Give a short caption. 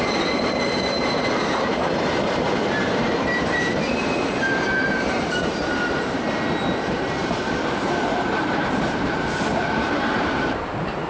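JR East electric commuter train moving past.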